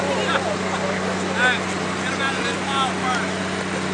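Indistinct voices of bystanders talking intermittently over steady outdoor noise and a constant low hum.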